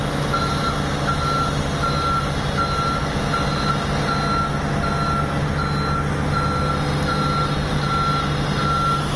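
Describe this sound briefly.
Reversing alarm beeping steadily in a fast, even series of high beeps, over the steady low running of a heavy diesel engine, from a heavy-duty tow truck maneuvering with a city bus on its underlift.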